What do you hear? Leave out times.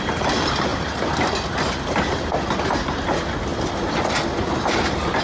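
Passenger coaches rolling slowly past, their steel wheels clicking and clanking irregularly over the rail joints and the level crossing, over a steady rolling rumble.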